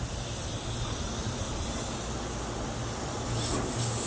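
Kintetsu electric limited express train running slowly past at low speed, a steady hum and rumble that grows a little louder near the end.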